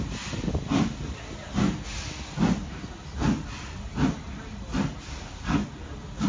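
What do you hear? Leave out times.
Steam locomotive pulling away from the platform.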